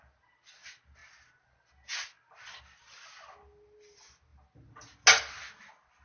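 Kitchen handling noises at a gas stove: soft rustles and small knocks, with one sharp, loud clack a little over halfway. There is also a brief faint steady tone about halfway.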